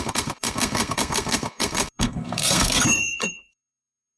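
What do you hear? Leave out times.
Manual typewriter keys striking in a rapid, even string of clacks.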